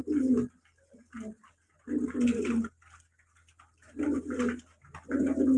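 Fancy domestic pigeons cooing: four short bouts of low, throaty coos, each made of two or three quick pulses, spaced a second or two apart.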